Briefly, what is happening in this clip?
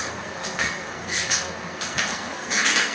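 Kitchen counter food-preparation sounds.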